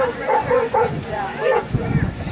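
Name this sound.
dog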